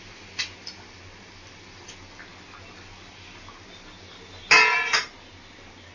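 Stainless steel plate and cookware clinking as fried fish pieces are put into a kadai of curry. A few light taps come first, then a loud ringing metallic clatter about four and a half seconds in.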